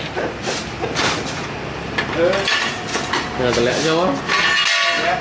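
Scattered metallic clinks and knocks of tools and bike parts being handled, with the loudest clinks about one and a half, two and a half and four and a half seconds in, and brief faint voices around the middle.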